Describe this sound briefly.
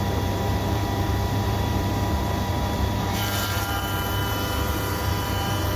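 SCM L'Invincible TI 5 spindle moulder running steadily with its SCM Formula 48 power feeder, a constant hum with several steady tones.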